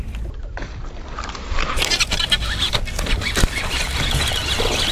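Wind buffeting the microphone as a low rumble over rippling water. From about two seconds in, a louder wash of water splashing and knocking around the boat.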